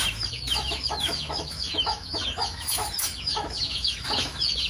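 Many birds chirping: short, falling high chirps overlapping several times a second, over a faint steady low hum.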